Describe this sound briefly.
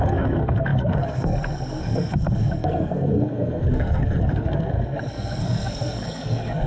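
Scuba diver's breathing through a regulator.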